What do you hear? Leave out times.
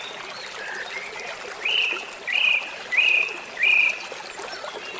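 A stream running steadily.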